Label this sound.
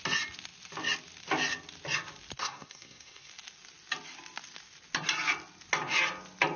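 spatula on griddle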